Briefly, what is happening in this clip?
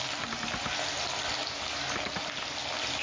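Potato wedges frying in hot mustard oil in a metal kadai, a steady sizzle.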